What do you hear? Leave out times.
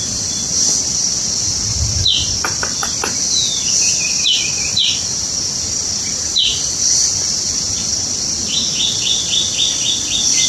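Forest ambience: a steady high-pitched insect drone.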